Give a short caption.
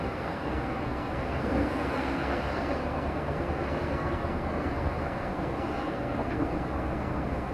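A car driving along a road, heard from inside the car: steady engine hum and road noise.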